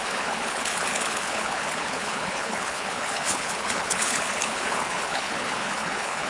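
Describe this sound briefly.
Small mountain stream running over rocks in a steady, even wash.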